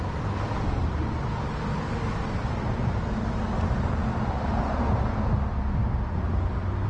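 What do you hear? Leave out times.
Road traffic beside a highway: a steady low rumble, with several cars passing one after another, each swelling and fading.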